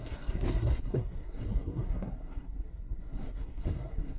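Rustling and small irregular knocks of gloved hands handling a loosened dash panel and its wiring close to the microphone, over a steady low rumble.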